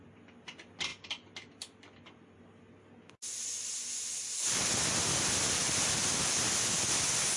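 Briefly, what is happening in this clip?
Pressure cooker whistle venting steam under full pressure.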